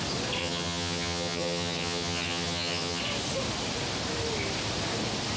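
Outdoor garden ambience: a steady background hiss with faint bird calls now and then.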